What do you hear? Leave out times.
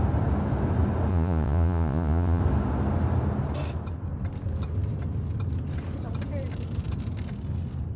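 Car cabin road and engine noise while driving at highway speed.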